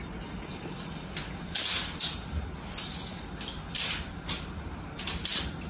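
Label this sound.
cat toy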